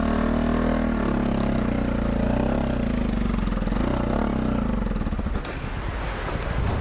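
Bajaj Pulsar NS200 motorcycle engine pulling under load up a steep, loose rocky track, its revs rising and falling. Near the end the engine note fades into a rougher rattle and crunch of tyres on gravel.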